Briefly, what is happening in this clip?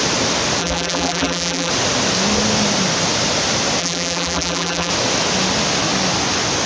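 Pulang Bato waterfall rushing steadily, an even wash of falling water.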